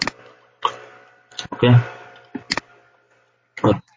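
Computer mouse clicks: a few sharp, separate clicks spaced about a second apart.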